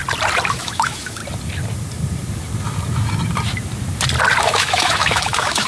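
Shallow ditch water splashing and trickling as freshly caught tilapia are rinsed by hand, with a louder, quick flurry of splashes near the end.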